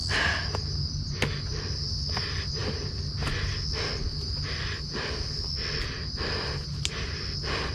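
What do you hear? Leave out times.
Steady night chorus of insects at one high pitch.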